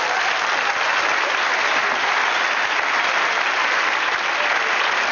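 Studio audience applauding steadily, with some laughter.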